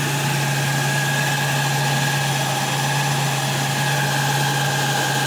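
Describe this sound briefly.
Car engine idling steadily, heard up close in the engine bay.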